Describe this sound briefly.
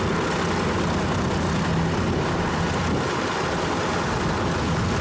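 Consolidated PBY Catalina's Pratt & Whitney R-1830 Twin Wasp radial engines starting.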